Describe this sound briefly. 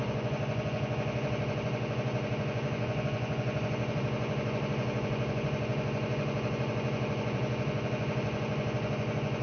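Steady machine hum, like a motor or engine running at idle, with a fast even pulse and no change in pitch or level.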